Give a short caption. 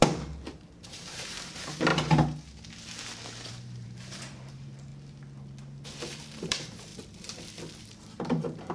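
Packing being pulled off a 3D printer: sharp snaps at irregular intervals as zip ties are cut and pulled free, among rustling and crinkling of plastic wrap and bubble-wrap foam.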